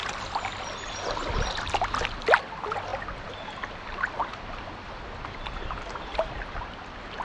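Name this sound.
river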